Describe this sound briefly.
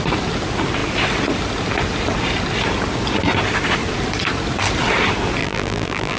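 Close-miked chewing of pizza: irregular soft crunches, mouth clicks and smacks.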